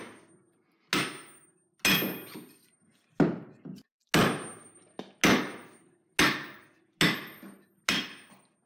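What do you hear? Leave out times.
Hammer blows on the back of a hatchet wedged in a section of ash log, driving it down to split out a handle blank along the grain. After a few light taps.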